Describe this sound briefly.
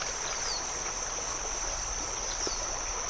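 A chorus of insects keeps up one steady, high-pitched drone.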